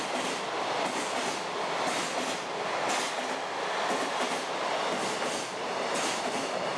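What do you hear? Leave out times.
Long container freight train passing through a station at speed.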